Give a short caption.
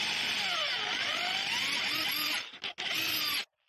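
Electric drill running a twist bit into a wooden cylinder: a short blip of the motor, a brief run that winds down.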